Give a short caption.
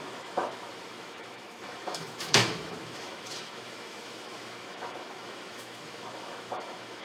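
Scattered knocks and clicks of a reptile tank and its fittings being handled and opened.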